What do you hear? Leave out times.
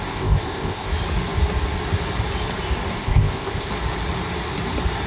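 Wind buffeting a phone's microphone outdoors.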